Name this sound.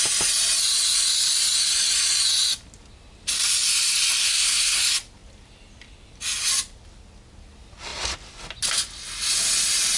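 aerosol spray can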